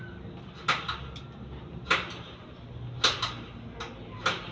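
Sharp taps of a small hammer against the aluminium screen door's frame and latch fittings, about one a second, several followed closely by a lighter second tap.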